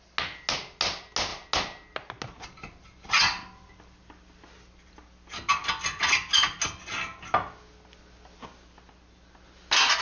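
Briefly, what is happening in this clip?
Metal-on-metal knocks and clatter as a Super Duty Dana 60 front unit bearing hub is worked loose and pulled from the steering knuckle.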